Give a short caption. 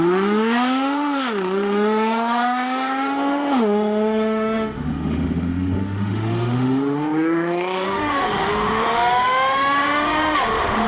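Nissan GT-R R35's twin-turbo V6 through an Armytrix valvetronic exhaust, accelerating hard through several upshifts, its note climbing and dropping back at each shift. A stretch of rushing wind and road noise follows.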